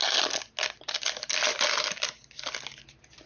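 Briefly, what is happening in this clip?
Plastic wrap torn off and crinkled as a sealed Obsidian Soccer card box is opened and handled, in irregular stretches of rustling and crackling with sharp clicks.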